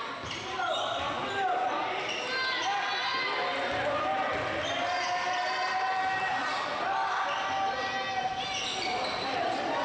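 A basketball being dribbled on a hardwood gym floor, with the bounces echoing in the hall, while players and spectators call out.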